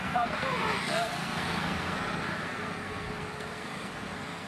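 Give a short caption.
Road traffic passing close by.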